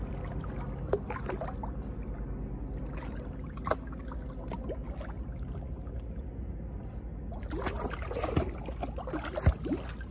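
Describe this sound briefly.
Water sloshing and splashing in a shallow plastic kiddie pool as a small dog wades after a ball and a person's feet move through the water.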